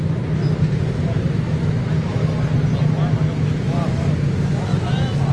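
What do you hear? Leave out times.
A steady engine drone from a running vehicle, unchanging in pitch, with indistinct voices in the background.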